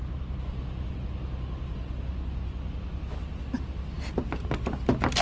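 Steady low drone of an airship's engines in the cabin. About three seconds in, a series of sharp clicks and knocks starts and grows denser near the end.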